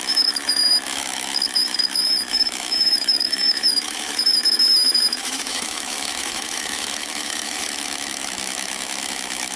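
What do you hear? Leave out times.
A battery-powered Lego train's electric motor whirring steadily as it runs along plastic Lego track, its pitch wavering slightly.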